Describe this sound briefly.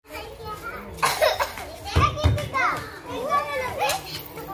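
Several children's voices chattering and calling out over one another.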